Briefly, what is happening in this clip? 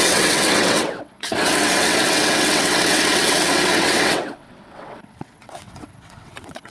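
Pressure washer running steadily while its foam lance sprays snow foam.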